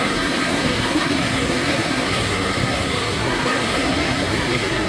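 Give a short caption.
Steady drone of running juice-plant machinery, with a couple of faint steady whines over a dense noise.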